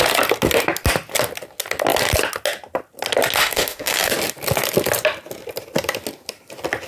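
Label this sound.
plastic packaging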